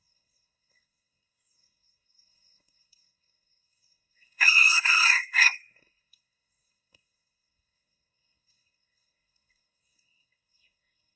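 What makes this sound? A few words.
rooster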